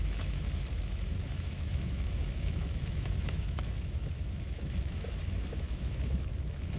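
Steady low rumble of a car driving on a wet road, heard inside the cabin, with the hiss of heavy rain on the car.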